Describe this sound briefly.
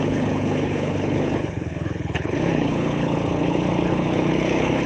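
Motorcycle engine running while riding, heard from the rider's seat.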